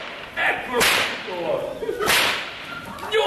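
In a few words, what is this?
whip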